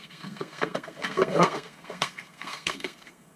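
Paper and cardboard packaging rustling and crinkling as it is handled, with a louder burst of crackling about one and a half seconds in.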